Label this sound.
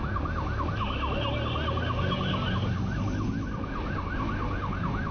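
siren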